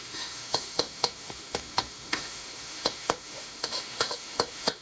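Metal spatula scraping and knocking against a wok, a rapid, uneven run of strokes about three a second, as eggs are scrambled among diced chicken and onion. Under it the food sizzles in the hot pan.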